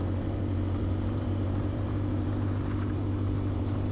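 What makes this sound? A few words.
motorcycle engine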